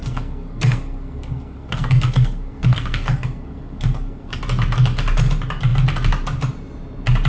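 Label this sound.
computer keyboard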